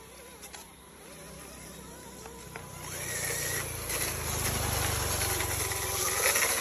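Radio-controlled model truck's electric motor and gears whirring as it drives past close by, with its tyres on gritty ground. It builds up about two and a half seconds in, is loudest around the middle, and eases off near the end.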